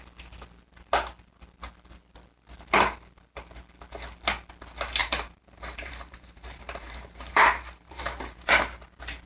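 Plastic shrink-wrap being picked at and torn off a Blu-ray case, a run of irregular crinkles and crackles, the sharpest about two and a half seconds in and again near the end.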